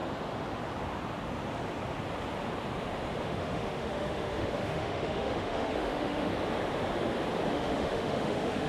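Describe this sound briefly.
Rushing water of a mountain stream or falls.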